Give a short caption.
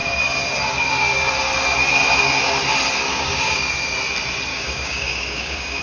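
Mini tricopter's three 18 g brushless motors spinning 7x6 slowfly props, a steady high-pitched whine whose pitch wavers slightly as it manoeuvres. It grows louder and fades several times as the craft flies toward and away from the listener.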